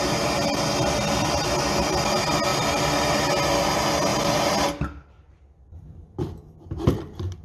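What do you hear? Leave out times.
Handheld gas torch flame running steadily, heating the neck of a glass test tube to seal it shut into an ampoule.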